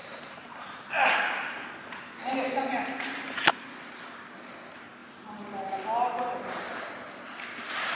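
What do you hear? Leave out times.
Indistinct voices in short bursts in a large, echoing room.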